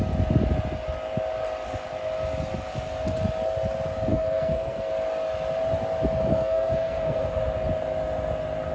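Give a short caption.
Small quadcopter drone flying nearby.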